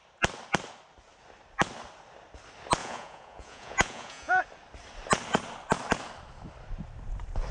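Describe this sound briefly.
A handgun fired repeatedly at targets: sharp shots in quick pairs and short strings, with brief pauses between them, about thirty shots in all.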